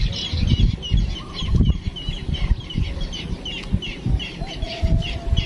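A bird calling repeatedly, short chirps at about three a second, over a low rumbling noise.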